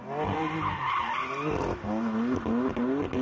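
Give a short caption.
BMW M4 Competition's twin-turbo straight-six revving up and falling back again and again as the car drifts, with the rear tyres squealing in long held notes.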